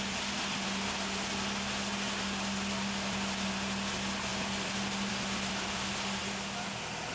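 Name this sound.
boat engine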